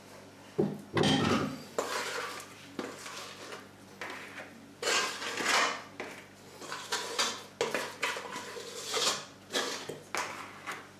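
Sourdough being emptied from a stainless steel mixing bowl into a plastic bowl of dough: irregular clatters and scrapes of the metal bowl against the plastic one, with quiet gaps between them.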